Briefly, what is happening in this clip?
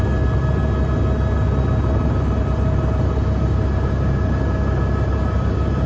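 Helicopter engine and rotor running steadily, heard from inside the cabin: a heavy low rumble with a steady turbine whine over it.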